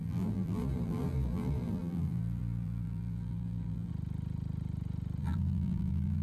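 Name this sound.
motorcycle exhaust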